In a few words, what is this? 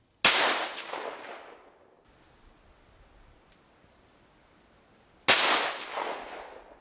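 rifle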